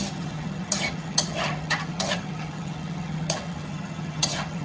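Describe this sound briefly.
Marinated beef slices sizzling in a frying pan while metal tongs stir and turn them, with frequent sharp clicks and scrapes of the tongs against the pan. A steady low hum runs underneath.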